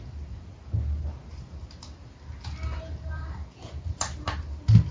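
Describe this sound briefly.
Mostly quiet, with faint scattered clicks and taps of a 2x2 speedcube being handled in the fingers and set down on a mat.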